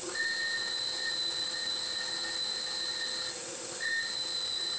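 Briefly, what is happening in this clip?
CNC milling machine cutting holes in a brake rotor's hub. A steady hiss runs throughout.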